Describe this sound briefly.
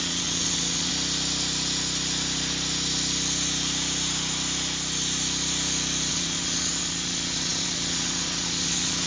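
IBIX Trilogy 28 low-pressure abrasive blaster spraying 120-mesh garnet at 2 bar against brickwork: a steady hiss of air and grit, with a steady low hum underneath.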